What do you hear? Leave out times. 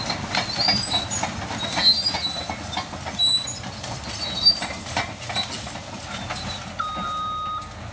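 Large Caterpillar crawler bulldozer clearing brush: the diesel engine runs under load while the steel tracks clank and squeak.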